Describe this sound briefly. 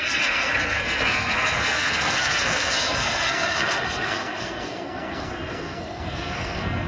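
Turbine engine of a large radio-controlled model jet in flight: a steady jet rush, with wind buffeting the microphone.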